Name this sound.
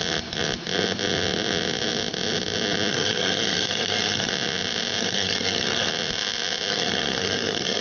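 welder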